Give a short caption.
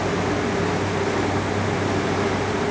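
Steady hum and whir of the anodizing shop's running fans and cooling machinery, with a low hum under a steady mid-pitched tone. Three faint short ticks are spread through it.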